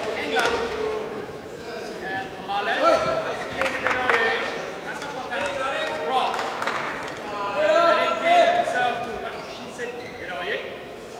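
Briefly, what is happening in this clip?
Badminton play.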